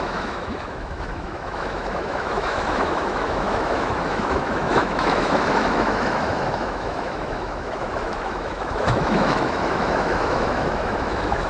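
Sea waves lapping and washing against the rocks below a seawall, a steady wash of water with some wind on the microphone.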